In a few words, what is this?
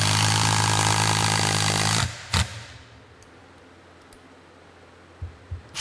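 impact driver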